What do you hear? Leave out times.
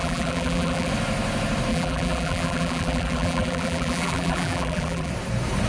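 305 cubic-inch Chevrolet small-block V8 marine engine running at a steady idle.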